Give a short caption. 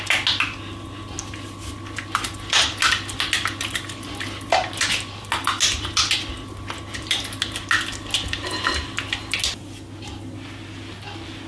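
Silicone spatula stirring thick chocolate ganache in a glass bowl: irregular clicks and taps of the spatula against the glass.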